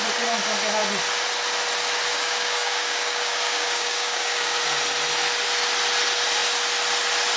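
Corded electric drill of about 600 watts running steadily at full speed with no letup, drawing power from an inverter as a test load.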